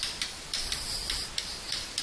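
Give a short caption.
Chalk writing on a blackboard: a run of sharp taps mixed with short, high scratching strokes.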